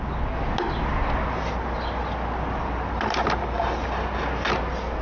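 Sharp plastic clicks from a push-pin fastener and side fairing panel of a 2006 Yamaha R6 being worked loose by hand: one click about a second in, a quick cluster of clicks a little past three seconds, and one more near the end.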